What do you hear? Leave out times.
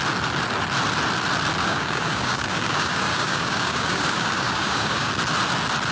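Steady, loud noise of hurricane wind and heavy surf pounding a pier, with no lulls or separate gusts.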